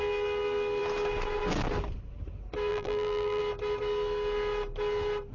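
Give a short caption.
Car horn with two tones sounding in long, sustained blasts, about six in a row with short breaks, plus a couple of short noisy rushes between the first blasts.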